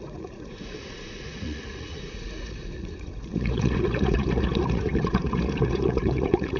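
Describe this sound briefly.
Scuba diver breathing underwater through a regulator: a high hiss on each inhalation alternates with a longer burst of exhaled bubbles, about five slow breaths.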